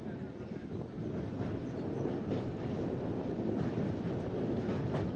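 Moving passenger train heard from on board: loud, steady noise of the wheels running on the rails, with a few sharp knocks as the wheels pass over rail joints.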